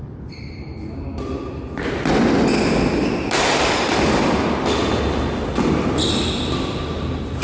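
Badminton doubles rally: sharp smacks of rackets hitting the shuttlecock, the loudest about two and three seconds in and again near the end, with short squeaks of players' shoes on the court floor. The hits echo in the hall.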